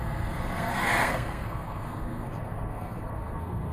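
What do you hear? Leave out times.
Car driving, recorded by a dashcam: steady engine and tyre rumble.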